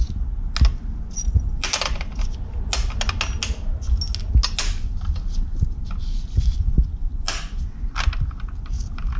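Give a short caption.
Metal car parts and bolts being handled and set down on a scale: irregular clicks, clinks and knocks with a few short rustles, over a low steady hum.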